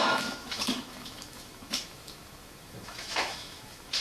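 Clicks and knocks of the fuel tank cap being turned and lifted off the plastic top cover of a Parkside PISE 800 A1 inverter generator, the loudest knock just after the start and fainter clicks about a second apart after it.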